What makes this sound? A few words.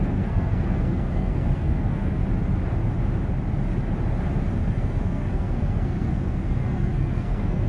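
ship engine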